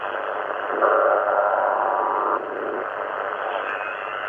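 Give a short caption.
ATS25X1 shortwave receiver's loudspeaker tuned to the 40-metre amateur band in LSB mode near 7.055 MHz, giving a steady static hiss.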